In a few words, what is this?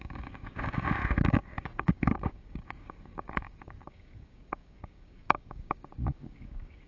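elephant contact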